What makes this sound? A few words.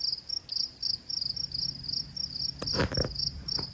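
insect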